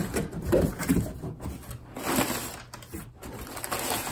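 Cardboard shipping box being opened by hand: flaps pulled and rubbed, with irregular scraping and rustling of cardboard and a few sharper knocks.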